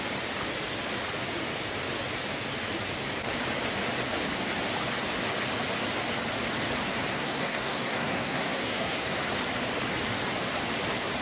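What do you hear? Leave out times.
A shallow rocky stream rushing and splashing over stones in small cascades: a steady, fairly loud hiss of flowing water.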